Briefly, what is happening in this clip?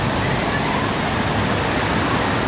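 City street traffic.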